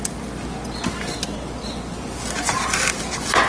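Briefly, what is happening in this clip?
A large knife slicing through a cooked moose roast on a cutting board, with a few sharp taps as the blade meets the board.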